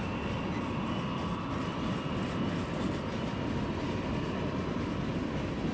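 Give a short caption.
Diesel freight train running steadily.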